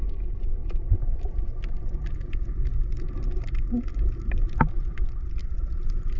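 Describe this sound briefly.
Sea water heard through an underwater camera: a steady low rumble with a faint steady hum and many faint clicks.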